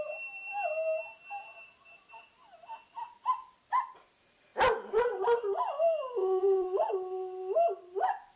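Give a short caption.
Greyhound rooing.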